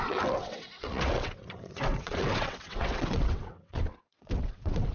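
Goat bleating, several cries about a second apart.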